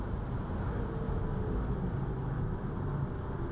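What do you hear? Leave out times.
In-cabin sound of a Seat Leon Cupra 280's turbocharged 2.0-litre four-cylinder engine pulling hard at high speed.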